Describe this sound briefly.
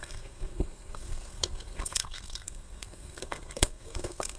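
Close-miked biting and crunching of frozen wax-bottle candy tubes: irregular crisp cracks as the frozen wax and syrup break between the teeth, with chewing between bites.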